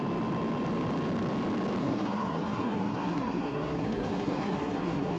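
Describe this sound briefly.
HeadsUpRC Brushless 480 Plus electric motor and propeller of an RC plane whining, heard through the onboard camera's microphone under a heavy rush of wind.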